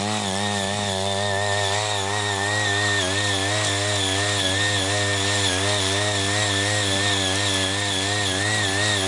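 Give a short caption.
Small petrol engine of a CY80 mini rotary tiller running fast under load as its tines churn untilled soil, its pitch wavering up and down continually.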